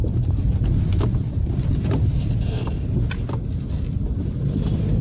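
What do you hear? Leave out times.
Car engine running with a low, steady hum as the car creeps over a rough dirt track, with scattered knocks and clicks from the suspension and stones under the tyres.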